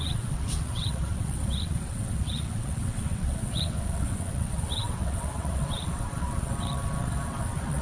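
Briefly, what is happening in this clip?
Outdoor ambience in open farmland. Wind rumbles low on the microphone and insects give a steady high drone.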